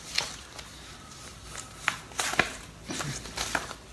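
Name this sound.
paper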